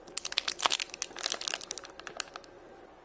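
Clear plastic candy bag crinkling as it is handled, a run of irregular crackles that dies away about three-quarters of the way through.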